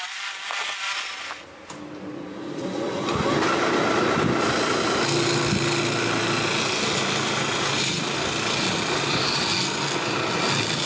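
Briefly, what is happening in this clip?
Wood lathe spinning a jarrah and blue epoxy resin bowl while a hand-held turning tool cuts it, a steady scraping hiss.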